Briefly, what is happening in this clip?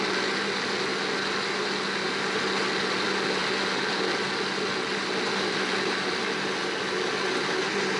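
Electric countertop blender running at a steady speed, blending pieces of fresh coconut with condensed milk, eggs and milk, a steady motor hum.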